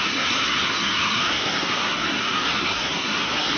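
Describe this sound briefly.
Rotary milking parlour machinery running with a steady mechanical hum and hiss.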